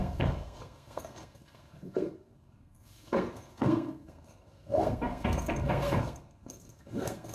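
A plastic lunch box's clip lid snaps shut with a sharp click. A few knocks and rustles follow as the box is pushed into a fabric lunch bag, and then a zipper is pulled along the bag's top in two long strokes.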